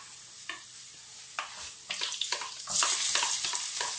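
Garlic frying gently in oil in a pan, with light crackles. About three seconds in, chopped onion is tipped in from a plastic bowl and the oil sizzles up loudly, while a spoon taps and scrapes against the bowl and pan.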